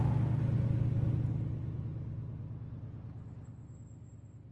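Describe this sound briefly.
An SUV drives past.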